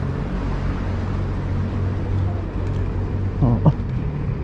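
Electric scooter riding along at speed: steady wind and road rush with a low hum. A short voice-like call cuts in about four seconds in.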